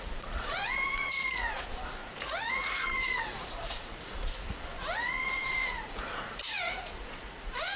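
A cat meowing faintly about five times, each meow rising and then falling in pitch.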